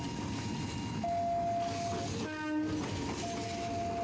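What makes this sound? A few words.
level crossing alarm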